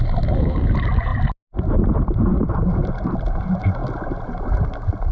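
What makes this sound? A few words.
water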